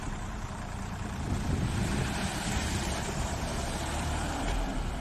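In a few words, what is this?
tractor engine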